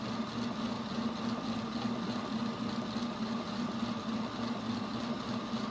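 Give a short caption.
Electric mixer motor running with a steady hum, beating egg whites at stiff-peak stage while yolks are added one at a time.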